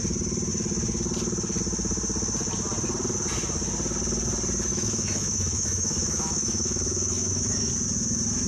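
Insects droning steadily at one high pitch, over a continuous low rumbling hum.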